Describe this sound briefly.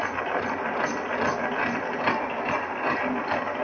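Horizontal milling machine running, its multi-point gear cutter on the arbor cutting a spur gear tooth into the blank under slow table feed.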